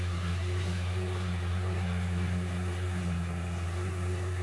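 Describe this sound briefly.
New Holland T6.130 tractor's diesel engine running steadily under load while pulling a Baldan 24-disc offset harrow, a low steady drone. Its loudness jumps up and down several times.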